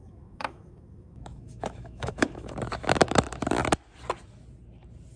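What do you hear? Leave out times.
A red plastic snap-on lid being pressed down onto a plastic food-storage tub: a quiet start with a few clicks.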